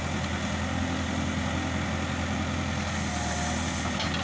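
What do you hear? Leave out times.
Manitou TLB 740S backhoe loader's diesel engine running steadily under hydraulic load as the backhoe digs. A few short clatters come from the bucket striking soil and stones.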